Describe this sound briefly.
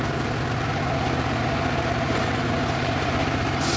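Engine-driven circular saw bench ripping a weru log into boards: the engine runs steadily under load beneath the blade's continuous cutting hiss.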